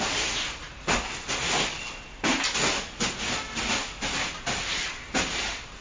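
A short hand broom brushed quickly across a bed sheet: about eight swishing strokes, one roughly every two-thirds of a second.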